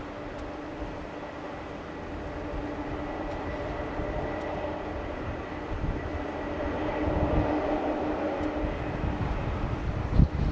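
Boeing 787 Dreamliner's Rolls-Royce Trent 1000 engines on final approach: a steady whine and rumble with a few held tones, growing louder as the airliner nears. Wind buffets the microphone near the end.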